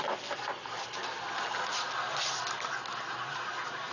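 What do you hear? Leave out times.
Rustling and light clicking of plastic drawers, a plastic bag of beads and small craft items as a pet rat scrabbles behind the drawer cabinet.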